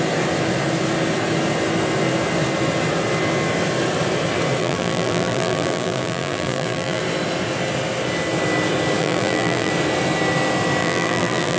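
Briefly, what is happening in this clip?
Cabin sound of a Boeing 747-400 climbing out, heard from a seat behind the wing.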